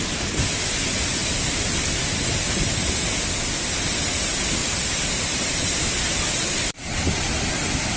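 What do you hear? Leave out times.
Athirappalli Falls rushing: a heavy, steady roar of falling water crashing into the pool below.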